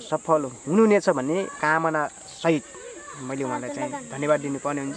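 A steady high-pitched chirring of insects, running unbroken under a woman's voice.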